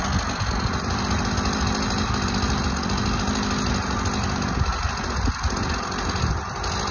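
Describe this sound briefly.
Engine running steadily at an even speed.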